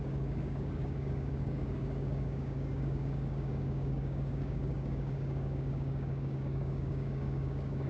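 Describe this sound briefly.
Steady drone of a Robinson R44 helicopter's engine and rotors, heard inside the cabin, with a strong constant low hum as it descends toward a helipad.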